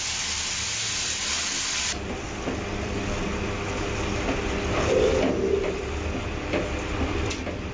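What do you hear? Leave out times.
Hot oil sizzling hard in an aluminium kadai as a tempering of mustard seeds, cumin, fenugreek, garlic, dried red chillies and curry leaves fries, with a steel spoon clicking and scraping against the pan.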